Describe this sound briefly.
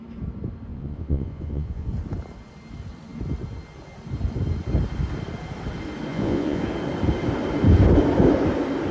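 Saitama New Shuttle 2020-series rubber-tyred guideway train pulling away from the station, its running noise building with a faint rising whine as it accelerates.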